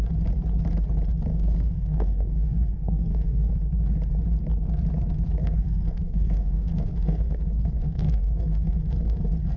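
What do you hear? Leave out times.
A bicycle riding over a rough gravel track, heard from a camera on the bike: a steady low rumble of tyres and frame vibration, with many small crackles and ticks of stones under the tyres.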